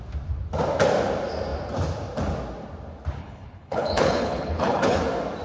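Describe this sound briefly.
Racketball rally: the ball smacked by rackets and striking the court walls, a quick, irregular run of sharp hits and thuds that ring on in the hall.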